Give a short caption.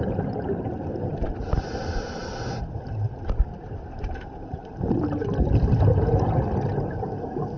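Scuba diver breathing through a regulator underwater.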